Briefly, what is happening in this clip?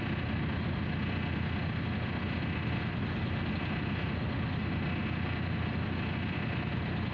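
Komatsu 450 excavator's diesel engine running steadily.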